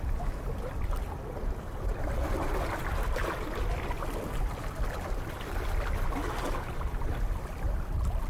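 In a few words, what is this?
waves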